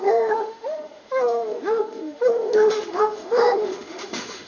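Several bear hounds barking and baying over one another in quick, repeated calls, excited at feeding time.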